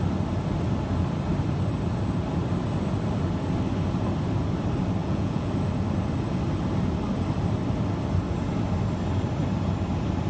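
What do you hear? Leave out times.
Floatplane's engine and propeller droning steadily, heard from inside the cabin in flight.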